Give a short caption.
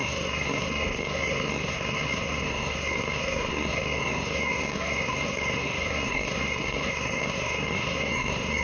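Electric suction machine's twin-head pump running steadily, with a fast regular pulsing under a steady whine.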